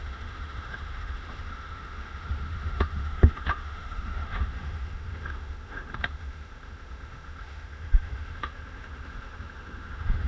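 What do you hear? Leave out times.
A small boat's motor runs with a steady whine over a low rumble, as the dinghy moves across the water. Sharp knocks and thumps come several times.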